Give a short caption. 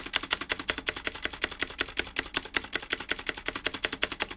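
Razer BlackWidow V3 TKL mechanical keyboard with Razer Green clicky switches typed on in a rapid run of keystrokes on its stabilized keys.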